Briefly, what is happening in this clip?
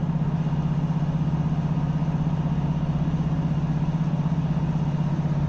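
Class 156 Super Sprinter diesel multiple unit in motion, heard from inside the passenger saloon: the underfloor Cummins six-cylinder diesel engine gives a steady, loud low drone.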